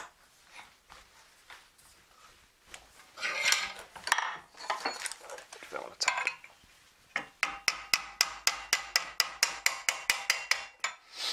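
Steel draw plates clinking and scraping against each other and against a sterling silver sheet being pressed shut between them. From about halfway there is a fast run of light metallic taps, about seven a second, with a faint ring.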